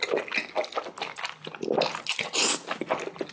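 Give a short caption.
Close-miked eating of jajangmyeon with spicy kimchi: rapid wet chewing and crunching of kimchi.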